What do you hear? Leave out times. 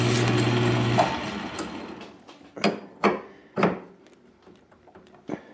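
South Bend 13-inch lathe running with a strip of abrasive cloth held against the spinning shaft: a steady motor hum under a rasping hiss.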